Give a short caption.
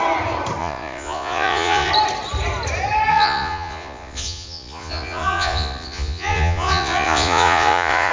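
Players and spectators shouting and talking in a large, echoing gym during a volleyball rally, with repeated dull thuds from the ball being played and hitting the hardwood floor.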